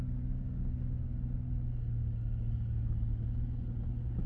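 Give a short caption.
Off-road vehicle engine running steadily on a rutted dirt trail.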